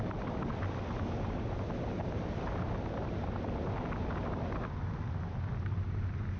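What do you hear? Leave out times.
Steady rush of wind buffeting the microphone of a camera mounted on the outside of a moving campervan, mixed with road noise.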